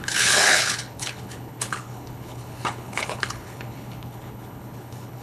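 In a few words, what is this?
tape runner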